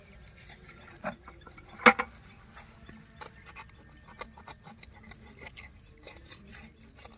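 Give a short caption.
Scraping and rustling of dry soil and straw stubble being worked at a burrow, with scattered sharp clicks.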